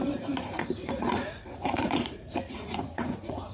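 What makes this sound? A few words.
tabletop game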